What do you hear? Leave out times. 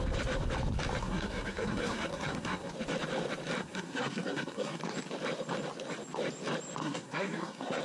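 Horse's hooves clopping at a walk, a steady run of clicks.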